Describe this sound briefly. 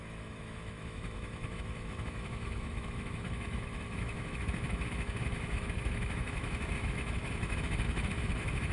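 Honda Ruckus scooter's 49 cc single-cylinder four-stroke engine running on the move, with rushing wind noise.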